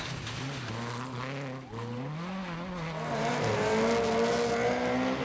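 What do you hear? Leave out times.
Rally car engines under hard throttle. The pitch climbs and drops with several gear changes.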